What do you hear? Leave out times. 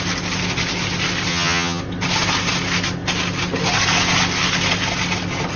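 Aluminium foil crinkling as it is pressed and folded by hand around an ovenproof mould, with a few brief pauses.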